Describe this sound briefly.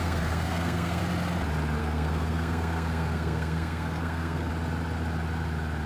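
Farm tractor's diesel engine running steadily under work, with the rotary tiller churning through wet paddy mud.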